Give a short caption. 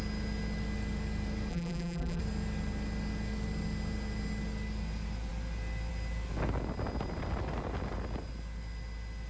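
Helicopter cabin noise: a steady drone of engine and rotor, with a deep rumble and several steady hum tones, heard from inside the cabin.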